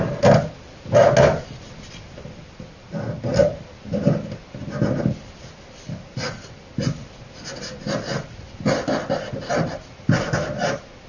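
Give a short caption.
A red pen scratching across paper on a wooden tabletop while drawing.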